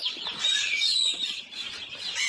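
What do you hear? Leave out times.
A crate full of baby chicks peeping non-stop, dozens of high-pitched cheeps overlapping into a constant chorus.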